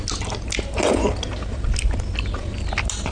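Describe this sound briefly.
Close-miked eating sounds: chewing and wet mouth smacks of rice and kadhi, with fingers squishing the food in the plate.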